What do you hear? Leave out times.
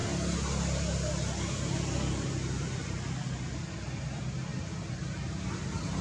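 A motor vehicle engine running steadily.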